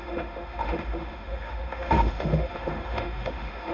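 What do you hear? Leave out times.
Nacra F18 sailing catamaran under way at speed: hulls rushing through the water with repeated splashes and slaps of spray, over a heavy low wind rumble on the microphone.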